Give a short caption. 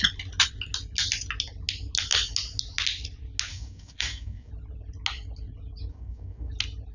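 Clear plastic packaging crinkling and crackling as it is handled, in short irregular crackles and clicks.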